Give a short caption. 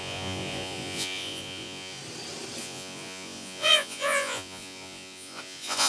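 Scattered clinks and knocks of hand tools and metal gearbox parts being handled on a workbench.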